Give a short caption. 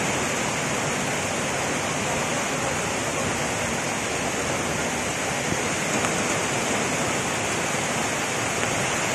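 Steady rushing of a flooded river, its muddy water swollen by heavy rain and pouring fast along and over its walled bank.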